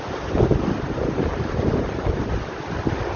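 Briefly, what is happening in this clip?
Fast, silty river rushing in a steady wash, with gusts of wind buffeting the microphone.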